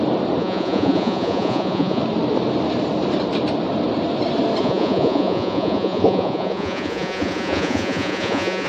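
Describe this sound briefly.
Walt Disney World Mark VI monorail train moving past the platform with a steady rumble.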